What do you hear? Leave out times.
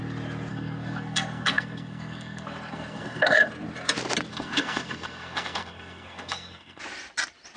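Scattered clicks, knocks and metal clinks of tools and handling around an engine under repair.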